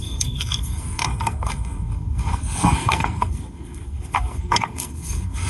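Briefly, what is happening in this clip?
Steel open-ended spanner clicking and scraping on the brass union nuts of a Massey Ferguson 290's fuel lines at the filter head, loosening them one by one to bleed air from the diesel fuel system. Scattered, irregular light metal clicks with no engine running.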